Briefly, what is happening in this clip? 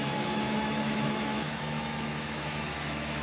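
John Deere 3046R compact tractor's diesel engine running under load with its 72-inch mid-mount mower deck engaged, cutting tall grass, with a steady whine over the engine.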